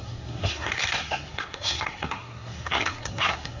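A knife spreading cream cheese across a bagel half: a series of short, uneven scrapes and clicks.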